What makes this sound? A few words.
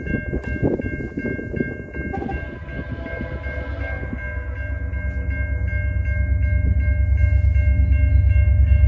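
crossing bell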